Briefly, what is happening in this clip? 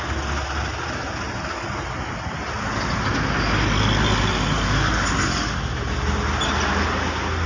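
Heavy truck's engine running steadily nearby.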